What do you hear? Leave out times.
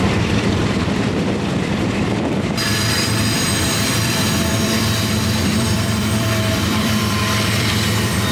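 Freight trains rolling past: a steady rumble of steel wheels on the rails over the low hum of diesel locomotive engines, with faint thin wheel-squeal tones.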